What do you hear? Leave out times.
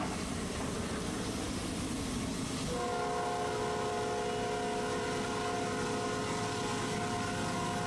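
Railroad grade-crossing bell ringing rapidly.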